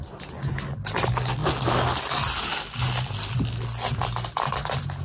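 Foil wrapper of a Pokémon card booster pack crinkling and tearing as it is pulled open by hand. Dense crinkling runs for a couple of seconds, then a few sharper crackles follow.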